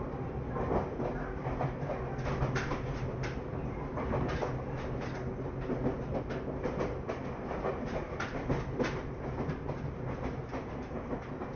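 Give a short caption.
Ryutetsu 5000-series electric train running, heard from inside the car: a steady rumble and hum with wheels clicking over rail joints.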